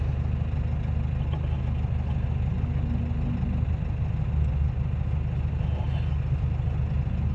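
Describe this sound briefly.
An engine idling with a steady low drone, and a few faint metallic clicks as bolts are fitted by hand on a clutch slave cylinder.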